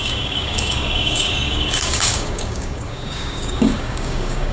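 Fingers mixing and scooping rice and curry on a steel plate: soft squishing with scattered sharp clicks, the loudest about two seconds in, and a dull knock a little before the end.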